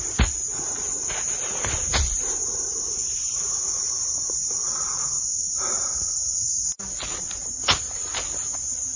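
Steady high-pitched chorus of summer insects, with a few light knocks underneath; it breaks off for an instant about six and a half seconds in and resumes a little quieter.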